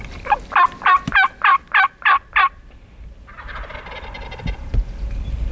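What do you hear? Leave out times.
Wild turkey calling.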